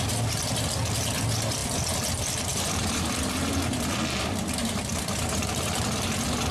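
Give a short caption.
A first-generation Chevrolet Camaro drag car's race V8 idling loudly.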